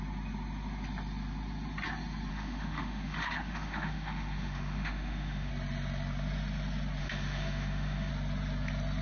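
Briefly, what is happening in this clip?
JCB 3DX backhoe loader's diesel engine running steadily as the backhoe bucket digs into soil.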